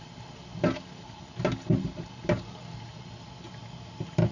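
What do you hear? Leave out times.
Kitchen tap running a thin, steady stream into a stainless-steel sink, with scattered knocks and clatter as raw pig's feet are handled and trimmed in the basin.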